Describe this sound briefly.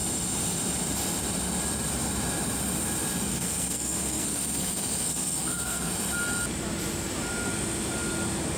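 Airport apron noise: a steady, loud high-pitched whine from a parked jet freighter and ground-handling machinery.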